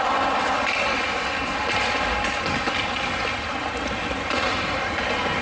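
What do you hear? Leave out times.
Ice hockey game sounds in a rink.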